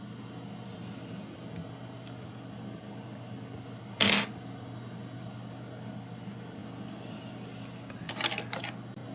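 Fly-tying hackle pliers taken off the tied-off feather and set down, making a single short, sharp metal clatter about halfway through, over a faint steady low hum. Near the end, a few softer clicks of the scissors being picked up.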